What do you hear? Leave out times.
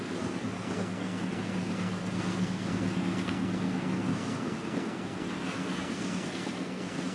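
A passenger boat's engines running steadily under way, a low hum, with the rushing wash of the churning wake behind the stern.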